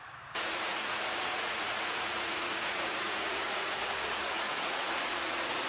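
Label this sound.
electric motor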